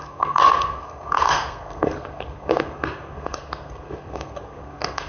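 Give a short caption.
A person biting into a piece of dipped slate.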